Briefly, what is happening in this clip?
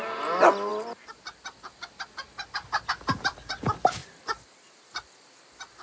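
Several cows mooing at once in long, overlapping, bending calls, with a few sharp clicks among them.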